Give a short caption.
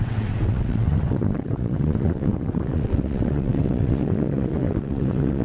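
Wind buffeting the microphone over small waves lapping on the shore.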